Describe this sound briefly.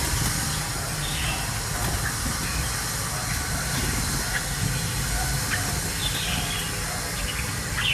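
A flock of caged red-whiskered bulbuls chirping and calling in short, scattered phrases over a steady hiss.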